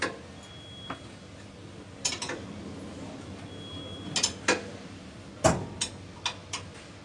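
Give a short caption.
Irregular metallic clicks and clinks of hand tools and parts knocked against the drive machinery in a travelator's open pit, about a dozen sharp ticks spaced unevenly.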